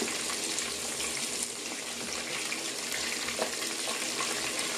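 Battered chicken drumsticks deep-frying in hot oil: a steady sizzle with small crackles and a few light clicks as the pieces are turned with tongs.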